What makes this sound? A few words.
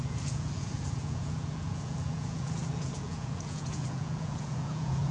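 engine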